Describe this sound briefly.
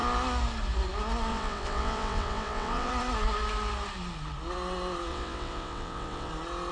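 Formula Student race car's engine heard onboard, its pitch climbing and falling again and again as the car accelerates out of corners and slows into the next ones.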